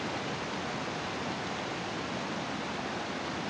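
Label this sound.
floodwater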